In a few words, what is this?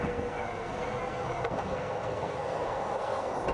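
tram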